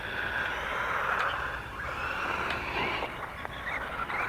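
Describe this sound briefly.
Electric drive motor of a GP Toys Rider 5 four-wheel-drive 1:16 RC car whining as it drives, the pitch rising and falling with the throttle several times.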